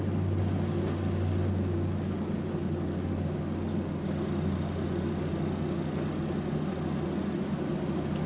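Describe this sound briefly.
Room tone.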